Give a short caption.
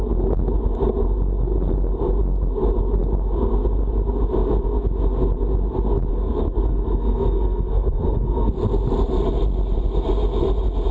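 Steady wind rush and low rumble over the microphone of a camera riding on a moving road bike, in a strong headwind.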